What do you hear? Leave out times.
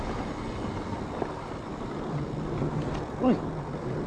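Fat bike ridden over packed snow: steady rolling and rattling noise from the tyres and bike.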